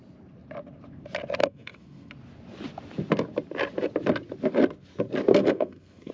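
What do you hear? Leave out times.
Water splashing and lapping against an aluminum boat hull, with scattered knocks and clatter as a plastic fish measuring board is handled.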